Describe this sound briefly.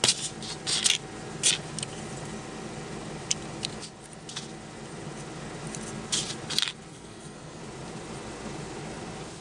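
Small plastic building bricks clicked and pressed together by hand, giving scattered sharp clicks.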